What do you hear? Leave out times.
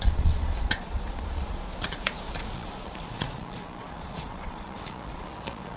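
Carving knife slicing shavings off a nectarine-wood fork blank: a string of short, crisp snicks at an uneven pace, with a couple of dull low bumps.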